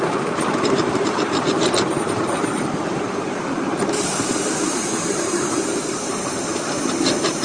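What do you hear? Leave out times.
5-inch gauge live-steam model of the Dholpur locomotive running along its track: a steady rushing running noise.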